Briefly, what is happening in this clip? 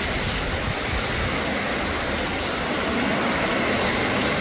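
Strong storm wind gusting through trees and foliage with rain, buffeting the microphone with an irregular low rumble.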